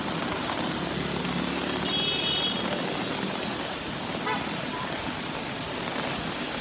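A vehicle engine passing on the bridge over a steady rushing noise of wind and fast-flowing floodwater, with a short high beep about two seconds in.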